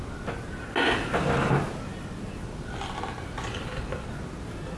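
A knife knocks sharply once against a wooden cutting board about a second in, followed by a brief scrape as it works into the flesh of a salmon; after that only faint small handling sounds.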